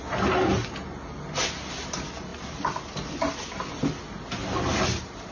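Kitchen drawer being pulled open, rummaged through and pushed shut: short sliding scrapes with a few sharp clicks and clinks, the longest scrape about four and a half seconds in.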